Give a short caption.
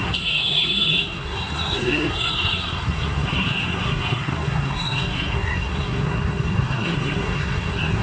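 Busy street traffic: car and motorbike engines run steadily past.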